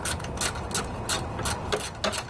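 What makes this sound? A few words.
ratchet wrench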